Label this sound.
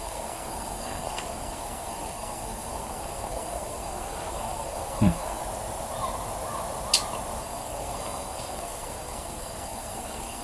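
room tone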